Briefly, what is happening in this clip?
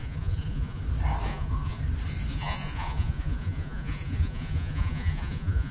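Marker drawing on a sheet of paper on a wall.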